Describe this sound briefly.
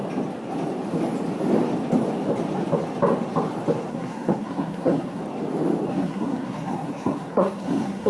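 Seoul Metro 4000-series subway train running at speed across a steel truss bridge, heard from inside the car: a steady rumble broken by frequent sharp clacks of the wheels over the rails.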